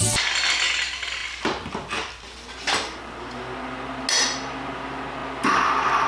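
Angle grinding cuts off abruptly at the start, followed by clinks and knocks of metal tools and workpiece being handled at a steel bench vise, with a sharp knock about four seconds in. A low steady hum comes in about halfway through.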